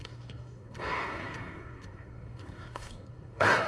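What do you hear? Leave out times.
A series of sharp knocks of hard objects.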